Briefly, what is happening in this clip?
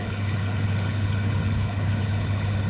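Hitachi ZAXIS 210LC long-reach excavator's diesel engine running steadily as the machine works.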